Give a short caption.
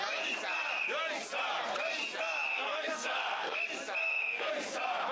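A crowd of mikoshi bearers shouting and chanting together in a steady rhythm, loud and continuous, as they carry the shrine.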